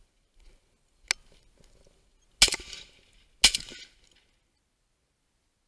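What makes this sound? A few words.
shotgun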